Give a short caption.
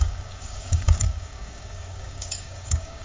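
Typing on a computer keyboard: irregular key presses and clicks.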